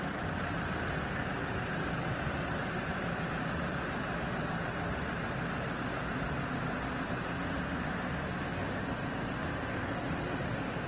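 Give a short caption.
Farm tractor's diesel engine running steadily at idle.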